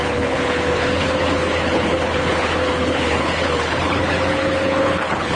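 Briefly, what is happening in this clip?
JCB tracked excavator's diesel engine running steadily under digging load, with a wavering hydraulic whine, while the bucket scrapes through loose rock with scattered clanks and clatters.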